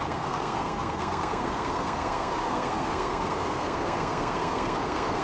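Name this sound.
freight train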